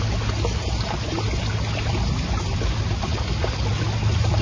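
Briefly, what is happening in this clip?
Steady trickling and splashing of a backyard koi pond's water features: a small waterfall over rocks and a fountain spout pouring into the pond.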